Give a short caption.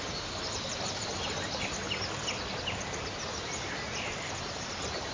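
Many small birds chirping and twittering over a steady background hiss, with short repeated high trills throughout.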